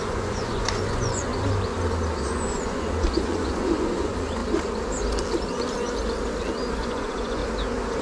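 Honeybees buzzing in a steady hum from an open hive.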